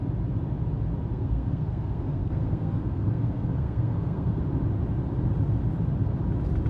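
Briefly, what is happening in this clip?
Steady road and engine noise heard inside a car's cabin while cruising at highway speed: an even low noise of tyres on asphalt with the engine underneath.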